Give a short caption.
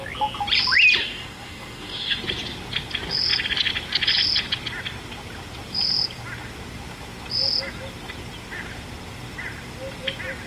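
Wild birds calling.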